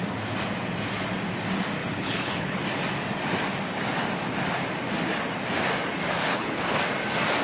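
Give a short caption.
Freight train of loaded car-carrier wagons rolling past.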